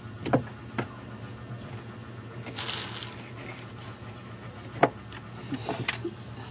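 A baby's hands slapping and patting a refrigerator door: several sharp knocks, the loudest about two-thirds of the way through, and a short rustle of a cleaning cloth rubbed on the door, over a steady low hum.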